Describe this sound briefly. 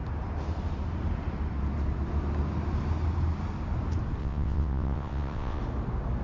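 Outdoor ambience: a steady low rumble with no distinct events.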